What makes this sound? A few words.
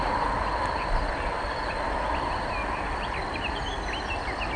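birds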